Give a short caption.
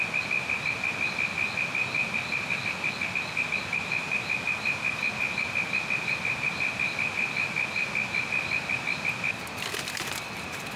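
Night insects chirring.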